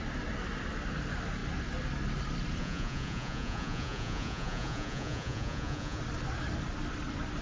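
Steady low rumble of outdoor background noise, with a faint steady hum joining about five seconds in.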